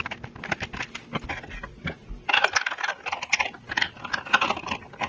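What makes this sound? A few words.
drill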